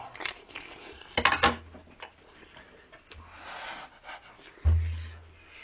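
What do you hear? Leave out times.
A man chewing a scalding-hot dumpling.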